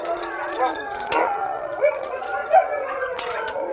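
A pack of wolves and wolf dogs howling together in a chorus: several long, drawn-out howls overlap at different pitches, gliding slowly up and down.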